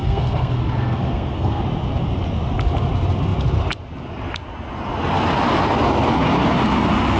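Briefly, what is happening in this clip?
Road traffic on a city street, with cars and vans passing close by. Under it, a Hankai Tramway Mo 501-class streetcar approaches along the street track.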